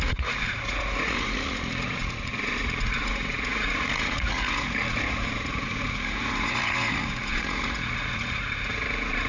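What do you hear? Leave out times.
Motorbike engine running and revving up and down while riding a dirt trail, heard with wind rumbling on the microphone.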